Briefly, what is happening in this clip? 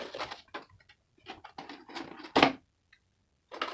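Plastic packaging being handled as an RC transmitter is lifted out of its moulded plastic box tray.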